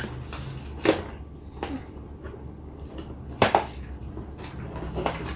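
Cardboard toy packaging being handled, with scattered light knocks and two sharper clicks, about half a second in and just before three and a half seconds in.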